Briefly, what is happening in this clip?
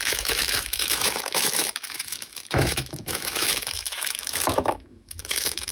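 Unboxing a graphics tablet by hand.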